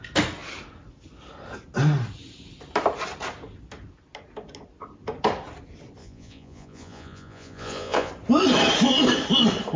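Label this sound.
hand tools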